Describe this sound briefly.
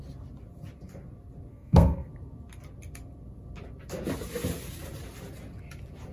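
Scattered knocks and clicks of a door and objects being handled in a small room.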